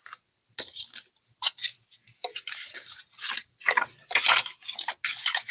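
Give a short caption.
Clear plastic packaging crinkling and rustling in irregular bursts as it is opened and handled.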